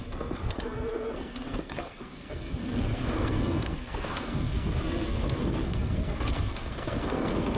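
Mountain bike riding over a dirt trail: wind buffeting the microphone and tyres rumbling over the ground, with frequent sharp rattles and knocks from the bike. The noise eases off briefly about two seconds in.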